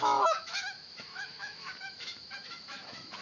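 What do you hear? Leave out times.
Canada geese honking.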